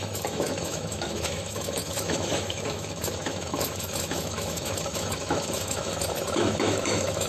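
Spatula stirring and scraping thick mutton gravy simmering in an open pressure-cooker pot, with small clicks and bubbling as the water cooks off. Near the end there are three louder knocks in quick succession.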